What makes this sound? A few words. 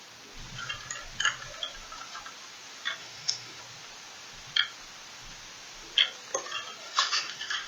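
plastic packaging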